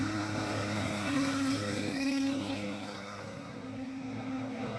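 Carbureted 355 small-block V8 of a mid-engine Chevy S10 running hard at high, steady revs as the truck pulls away, the sound dropping off a little partway through and then picking up again.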